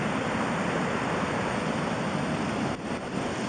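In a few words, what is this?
water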